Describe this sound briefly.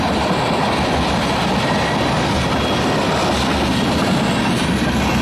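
Freight train of empty ethanol tank cars rolling past at speed, with the steady clatter of steel wheels on the rails and a faint squeal of wheels.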